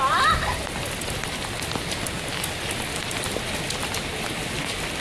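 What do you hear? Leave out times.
Steady heavy rain falling on a wet paved road.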